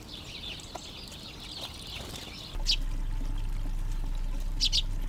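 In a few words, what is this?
sparrow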